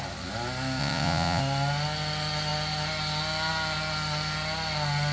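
Chainsaw running at high throttle, cutting into the base of a dead maple trunk; its engine speed dips briefly about half a second in and picks back up.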